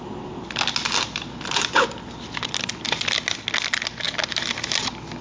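Packaging crinkling as it is handled: a burst of irregular crackles about half a second in that lasts several seconds, with one more crackle near the end, over a steady low room hum.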